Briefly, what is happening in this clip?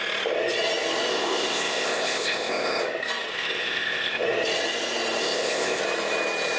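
KEYANG electric circular saw running and cutting through whole carp, fish and bone, in repeated passes.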